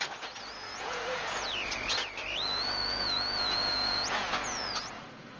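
Rally car at speed with a high whine that rises and falls as it accelerates and lifts, broken by a few sharp cracks. About four and a half seconds in it cuts suddenly to a quieter, steady engine hum.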